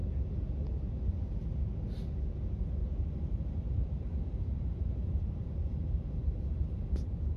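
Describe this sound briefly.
Cabin noise of an Airbus A320-family airliner taxiing after landing: a steady low rumble of the engines and the rolling wheels, with a few faint clicks.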